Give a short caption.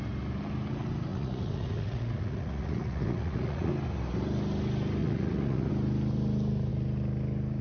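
Engines of a line of ATVs and side-by-side UTVs running as they drive slowly past one after another.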